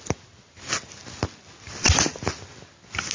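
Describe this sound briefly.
Irregular handling noises: short rustles and clicks, several of them.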